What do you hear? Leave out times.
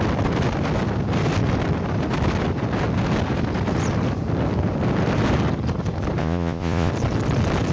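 Express train running at speed, heard from an open window of the coach: a steady rumble of wheels on the rails with wind buffeting the microphone.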